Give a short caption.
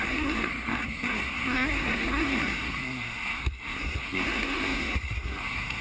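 Dirt bike engine revving up and down as the rider accelerates, shifts and brakes along the track, heard through a helmet-mounted camera, with low rumble and occasional sharp knocks.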